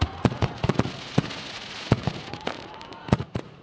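New Year's fireworks display: a dozen or so sharp bangs at irregular intervals from aerial shells bursting, over a continuous crackle.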